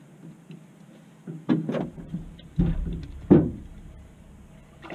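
Four hollow thumps and knocks on a fishing boat's deck, spread over about two seconds in the middle, as someone moves about and handles the catch.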